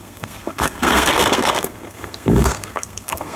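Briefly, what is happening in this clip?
Dry, salty pretzel sticks being crunched and chewed in irregular bouts, with short pauses between mouthfuls.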